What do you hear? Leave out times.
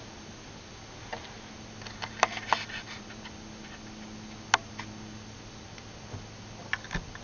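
About ten short, sharp clicks and taps, scattered irregularly over a steady hum with a faint high-pitched whine.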